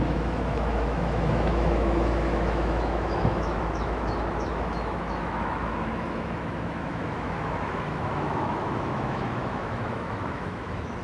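Steady low mechanical rumble and hiss, with a bird chirping a quick series of short high notes about two and a half to four and a half seconds in.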